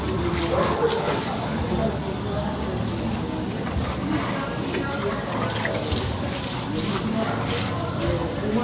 Santiago de Cuba, casa cerca de Villa Tropico